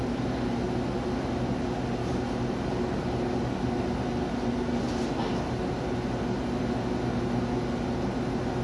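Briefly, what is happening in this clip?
Steady hum of running machinery with a fixed pitch.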